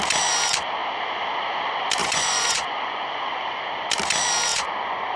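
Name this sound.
film soundtrack noise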